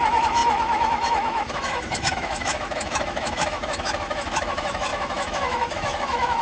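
A 1954 Dodge truck's engine being cranked by its starter with a steady high whine, while gasoline poured straight into the carburetor primes it. The engine is starting to fire, turning over fast enough to kick the starter out.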